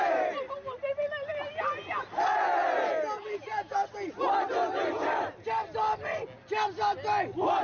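A team of 13-and-under youth football players shouting together in a huddle chant: first a loud group yell, then a quick run of short rhythmic shouted bursts. It cuts off suddenly near the end.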